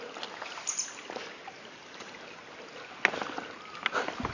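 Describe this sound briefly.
Footsteps wading through a shallow, stony stream: irregular splashes and scrapes of shoes on wet pebbles, over the steady trickle of the water.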